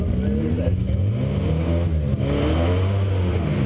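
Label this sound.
race car engine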